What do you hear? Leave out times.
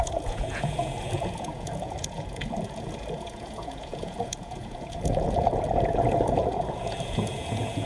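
Scuba diver breathing through a regulator, heard underwater.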